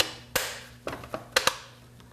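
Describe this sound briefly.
Hard plastic parts of a Honda Civic's air intake and air filter box being handled and pressed into place: a string of irregular clicks and knocks.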